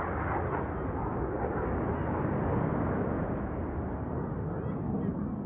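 Jet aircraft flying low past the crowd: a loud, steady roar of jet engine noise that starts to die away at the very end as the aircraft recedes.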